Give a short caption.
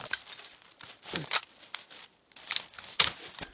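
Long-handled loppers snipping through branches and brush.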